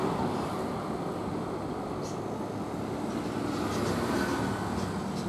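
Steady background din with a low rumble, like passing traffic or running machinery, and a few faint light ticks.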